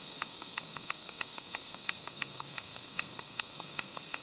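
Summer insects in woodland, faint: a steady high hiss with a regular chirp running on top, about four chirps a second.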